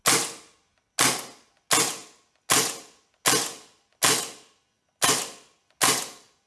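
NWell MP5K green-gas blowback gel blaster fired on semi-automatic: nine single shots, each a sharp crack with a short fading tail, a little under a second apart.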